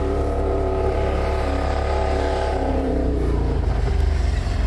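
Jeep Grand Cherokee ZJ engine running at raised revs, freshly caught after a long hard start. Its note drops lower about three and a half seconds in.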